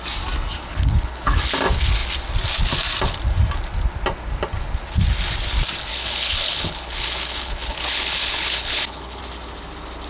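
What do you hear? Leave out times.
Gloved hands tossing sauce-coated spicy whelk noodles in a glass bowl and lifting them into a dish: wet squishing and rubbing of noodles against the glass.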